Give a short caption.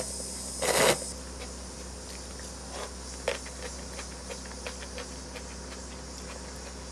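Chopsticks tossing sauce-coated seaweed noodles in a ceramic bowl: a handful of short, wet, squishing strokes with a sharp click of a chopstick against the bowl, over a steady hiss. In the later part, only a few faint ticks.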